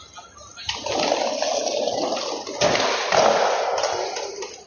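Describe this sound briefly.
Skateboard wheels rolling on a smooth tiled floor, a rushing noise, with a few sharp clacks of boards being popped and landed.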